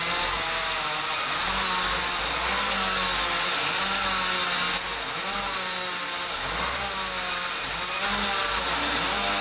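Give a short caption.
Large vertical band sawmill running and cutting through a big meranti log: a steady high whine over the machine's hum, its pitch wavering up and down as the blade works through the wood, with the sound changing a few times along the way.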